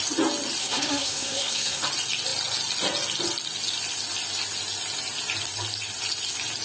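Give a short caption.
Water running from a kitchen tap as the container of ground paste is rinsed, with a few light knocks of the container.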